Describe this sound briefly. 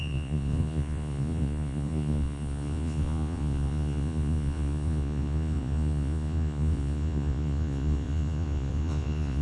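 E261 series Saphir Odoriko express train standing at the platform with a steady low rumble and hum from its on-board equipment.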